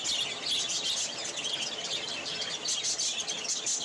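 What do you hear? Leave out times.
A flock of budgerigars chattering without a break: a dense, overlapping mass of high chirps, warbles and squeaks from many birds at once.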